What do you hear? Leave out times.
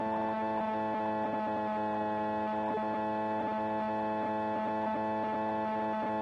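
Steady cockpit drone of the Piper Sport's Rotax 912 engine and propeller in cruise, a hum of several steady tones.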